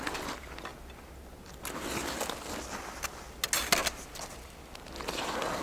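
An ice-fishing tip-up is lifted from the hole and laid on the ice, then hands work in the slush at the hole. Clothing rustles and slush scrapes in uneven swells, with a few sharp clicks and knocks about the middle.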